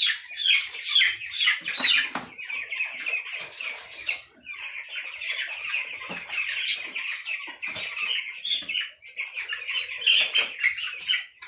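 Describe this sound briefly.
A house full of broiler chickens peeping continuously, many shrill calls overlapping.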